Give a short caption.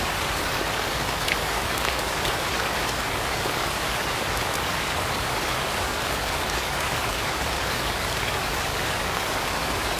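Steady rain falling, an even, unbroken hiss with a few sharper single drop ticks now and then.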